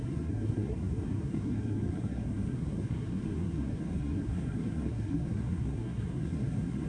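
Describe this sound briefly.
Steady cabin noise inside a Boeing 737-800 during its descent: the CFM56-7B jet engines and the rush of air over the fuselage, with a steady low hum.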